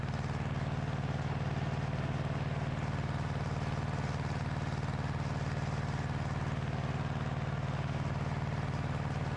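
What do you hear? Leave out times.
Ursus C-335 tractor's two-cylinder diesel engine working under load while pulling a disc harrow.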